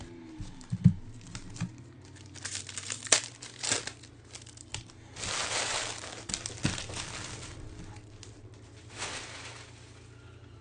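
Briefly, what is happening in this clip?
Foil baseball card pack wrappers crinkling and tearing as packs are ripped open and the cards handled, in irregular bursts of rustling. A few soft thumps are scattered through.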